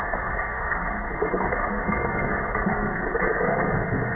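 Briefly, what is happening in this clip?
Coffee poured in a steady stream from a carafe into a mug, the liquid splashing faintly into the cup as it fills.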